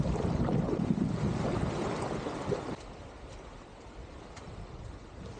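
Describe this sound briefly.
Wind buffeting the microphone over sea water rushing past a kayak being paddled in to shore.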